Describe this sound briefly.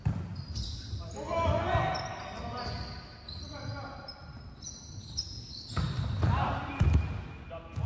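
Players' voices calling and talking during an indoor volleyball game, broken by several sharp thuds of the ball being hit and striking the wooden floor, in a large hall.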